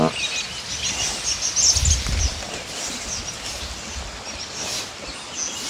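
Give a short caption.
Footsteps rustling through dry fallen leaves and grass.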